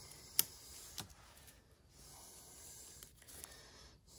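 Two light clicks about half a second apart, a little after the start, over faint room noise: the handling of a cast net and its line while a knot is tied.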